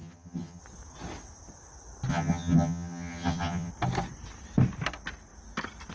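Empty plastic five-gallon buckets being handled: scattered rustling and light knocks, with two sharp knocks about two seconds apart near the middle.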